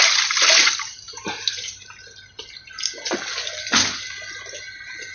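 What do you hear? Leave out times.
Sloshing and splashing in wet mud and shallow ditch water as a person wades and works with their hands in it, coming in irregular bursts.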